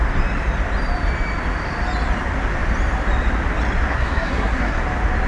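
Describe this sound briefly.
Steady rushing wind and sea noise, heavy in the low end, with faint short high chirps scattered through it.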